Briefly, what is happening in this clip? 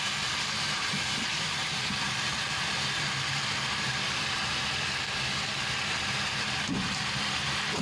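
Pork, king oyster mushroom and bitter gourd sizzling in a hot carbon-steel wok as they are stir-fried, with a steady low hum underneath.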